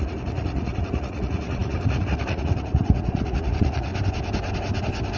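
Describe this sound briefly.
Graphite pencil shading on sketchbook paper: a steady run of quick, small scratchy strokes as the lead rubs back and forth.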